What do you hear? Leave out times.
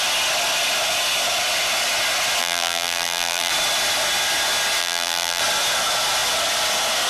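DeWalt 20V Max cordless deep-cut bandsaw's brushless motor and blade running steadily as it cuts through a thick steel pipe, making a continuous high whir that never cuts out. The safety paddle switch is held down the whole way.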